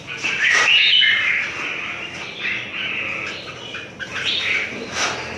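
Caged birds in an aviary chirping and calling, with a louder burst of calls about half a second in.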